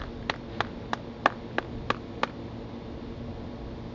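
A man clapping his hands in a steady rhythm, about three claps a second, eight claps in all, stopping about two and a half seconds in, over a steady low hum.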